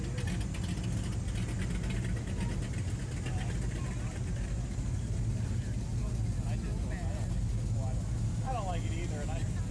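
Lamborghini V12 engine idling steadily, with voices talking in the background near the end.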